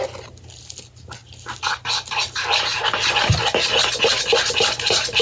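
Homemade slime being stretched and squished by hand, giving fast wet crackling and clicking. It is faint at first and becomes a dense crackle about two seconds in.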